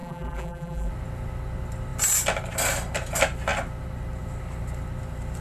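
Brass letter stencils being handled and swapped: a short run of clattering and scraping, about a second and a half long, starting about two seconds in, over a low steady hum.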